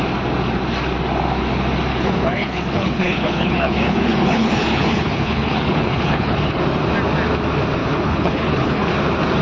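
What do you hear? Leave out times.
Steady road, tyre and engine noise heard from inside a Suzuki car driving at speed on a highway, with some wind.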